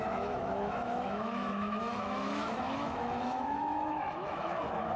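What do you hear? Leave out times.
Drift car engines revving hard, their pitch rising and falling over and over, with tyres squealing as the cars slide.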